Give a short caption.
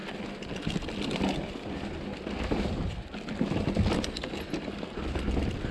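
Giant Trance full-suspension mountain bike ridden over a dirt and gravel forest trail. The tyres crunch and the bike rattles and clicks continuously over roots and stones.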